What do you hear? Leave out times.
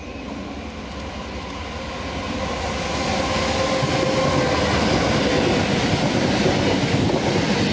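EWS Class 66 diesel-electric locomotives, with their EMD two-stroke V12 engines, approaching and passing.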